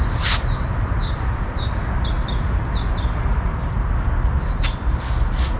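A bird calling in a steady series of short, high chirps, a couple a second, over a low rumble of wind or handling on the microphone. Two sharp clicks cut in, about half a second in and again near the end.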